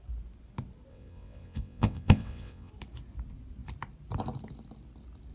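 Fluffy slime being poked and pressed with fingers, giving scattered soft squishing clicks and pops. The sharpest pop comes about two seconds in.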